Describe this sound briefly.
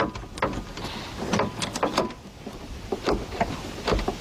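Irregular metallic clicks, clinks and knocks as the convertible top's hydraulic cylinder is shifted by hand against its mount, trying to line it up with the mounting holes. The clicks are scattered and uneven, with a few louder knocks.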